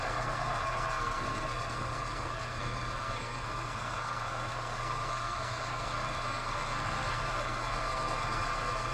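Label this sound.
lathe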